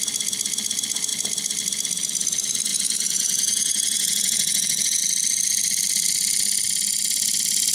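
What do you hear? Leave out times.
Homemade pancake electric motor with a slotted copper disc armature running.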